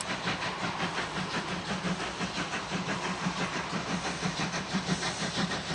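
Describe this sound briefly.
DR class 44 three-cylinder 2-10-0 steam locomotive working hard under load, its exhaust beats in a quick, even chuffing rhythm. It grows louder as the locomotive approaches.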